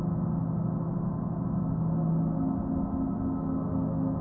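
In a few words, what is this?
gong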